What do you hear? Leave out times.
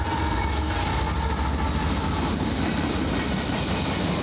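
CSX freight train's diesel locomotives rumbling louder as they approach.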